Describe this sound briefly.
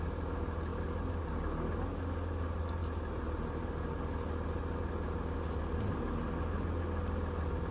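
Heavy vehicle engine running steadily at a constant speed.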